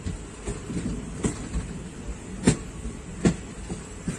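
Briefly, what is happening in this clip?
Passenger train running, heard from aboard: a steady low rumble of wheels on rails with irregular sharp clacks and knocks.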